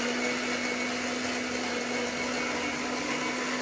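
Countertop electric blender running steadily, puréeing basil, garlic, walnuts and olive oil into a pesto dressing. Its motor reaches full speed in the first moment, then holds an even hum under a loud whirring.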